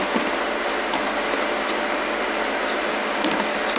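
Computer keyboard keystrokes: a few quick clicks at the start and two more near the end, over a steady hiss.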